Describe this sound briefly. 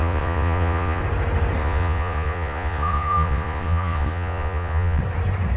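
Steady low rumble of a truck lot.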